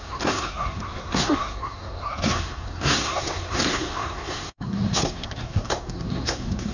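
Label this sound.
chopping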